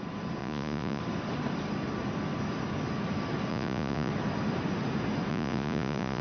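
Steady, loud mechanical roar with a low hum, the fan-like background noise of a commercial kitchen. It swells in over the first second, then holds level, and no knife strokes stand out above it.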